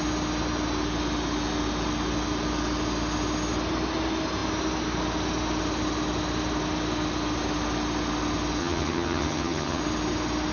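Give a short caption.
Mack Granite garbage truck's diesel engine running steadily with a constant drone while it powers the hydraulic crane lifting and emptying a Bagster bag.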